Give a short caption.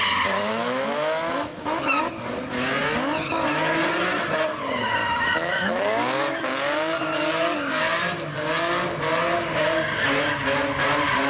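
A car spinning donuts: its engine revs up and falls back over and over while the tyres squeal and skid on the pavement.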